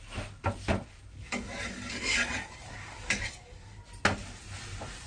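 Metal spatula scraping and clicking against a pan as a chapati is turned and lifted, with a few sharp metal knocks, the loudest a little past three and a half seconds in. A brief sizzle of oil comes about one and a half seconds in.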